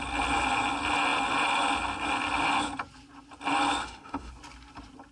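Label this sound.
sailboat winch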